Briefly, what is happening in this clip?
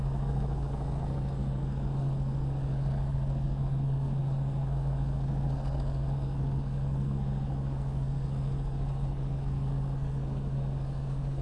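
Helicopter in flight, heard from inside the cabin: a steady, unchanging drone with a strong low hum under a rush of noise.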